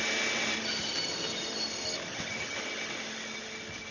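Bandsaw running as a wooden pallet runner is fed through its blade: a steady machine noise with a thin high whine that stops about halfway through, growing gradually quieter toward the end.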